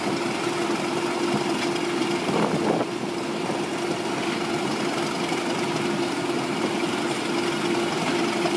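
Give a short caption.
English Electric V12 diesel engine of a Class 37 locomotive working under power, heard from the cab side window as the train moves.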